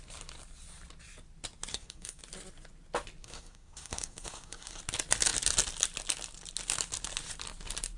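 Paper and card crinkling and rustling in the hands, with small crackles and tearing sounds, as die-cut pieces are pulled free of their sheet. It is busiest in the second half.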